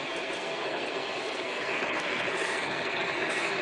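John Deere 6155R tractor's six-cylinder diesel engine running under load with two loaded trailers in tow, heard from inside the cab as a steady drone that grows a little louder about two seconds in.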